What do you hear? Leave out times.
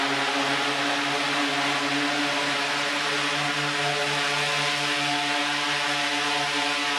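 DJI Inspire quadcopter motors and propellers spinning up. They start at idle with a thin steady whine.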